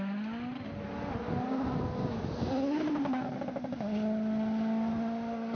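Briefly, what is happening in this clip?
Ford Fiesta RS WRC rally car's turbocharged four-cylinder engine held at high revs on a gravel stage.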